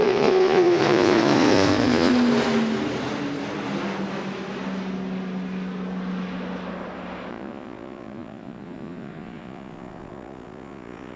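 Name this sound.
aircraft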